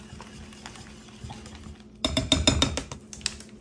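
Wire whisk beating eggs and chopped greens in a glass bowl: a quick run of clicks of wire against glass starting about halfway through and lasting about a second. It is faint before that.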